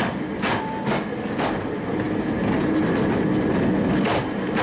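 Cable-hauled Great Orme Tramway tramcar climbing, heard from on board: a steady running rumble broken by half a dozen irregular sharp clicks and knocks from the wheels and running gear on the track.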